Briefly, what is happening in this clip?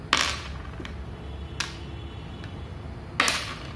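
Go stones being set down one at a time on a Go board.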